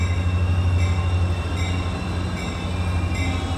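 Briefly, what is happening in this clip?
Caltrain EMD F40PH diesel locomotive approaching, its engine growing steadily louder.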